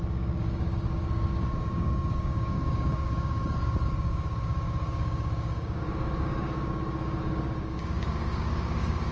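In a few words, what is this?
boat engine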